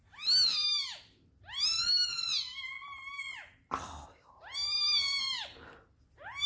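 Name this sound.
kitten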